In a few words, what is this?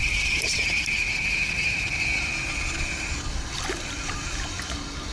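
fishing reel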